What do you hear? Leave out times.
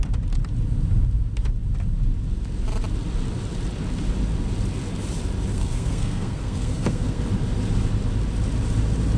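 Cabin noise of a 2010 Mini One diesel driving along a wet lane: a steady low engine and road rumble, with tyre noise from the wet road surface.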